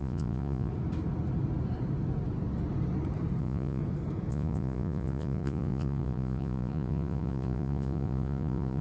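Steady low rumble of an Airbus A330-300 in flight, engine and airflow noise heard from inside the passenger cabin, with a few faint ticks.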